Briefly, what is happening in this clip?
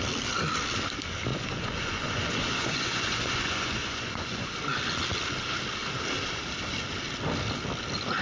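Spinning reel's drag buzzing steadily as a hooked hiramasa (yellowtail amberjack) runs and strips line.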